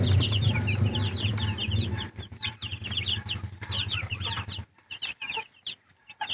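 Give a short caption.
A brood of broiler chicks peeping constantly, many short high chirps overlapping.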